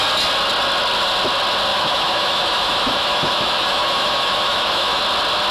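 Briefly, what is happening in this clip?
Posch sawbench and log splitter running off a Kubota B2110 tractor's PTO: a steady, loud mechanical din.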